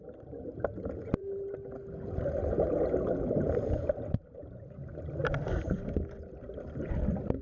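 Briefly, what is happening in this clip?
Underwater breathing of a scuba diver on an open-circuit regulator.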